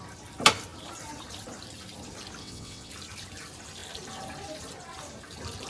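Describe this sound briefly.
Water running from a garden hose and splashing onto wet paving and a motorbike's front wheel.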